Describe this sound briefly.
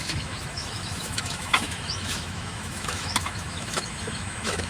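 Irregular sharp clinks and knocks of fired clay bricks being handled and a steel mason's trowel striking brick during bricklaying.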